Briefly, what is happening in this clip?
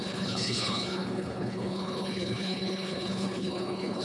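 A fly caught in a spider's web buzzing almost without a break, its pitch wavering and dipping again and again as it struggles.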